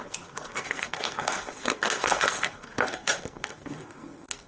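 Cardboard packaging being opened and a clear plastic bag crinkling in the hands: a run of irregular small clicks and crackles that thins out near the end.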